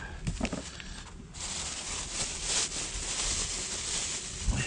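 Plastic shopping bag rustling and crinkling as it is pulled open and rummaged through, starting about one and a half seconds in and stopping just before the end.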